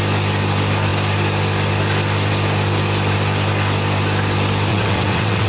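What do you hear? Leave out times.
Steady electric hum of aquarium equipment such as a pump.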